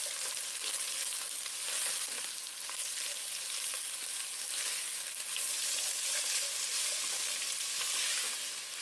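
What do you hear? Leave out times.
Chicken pieces, sliced green bell pepper and grated carrot sizzling steadily in hot oil in a non-stick pan while being stir-fried with a spatula. Occasional light taps and scrapes of the spatula against the pan.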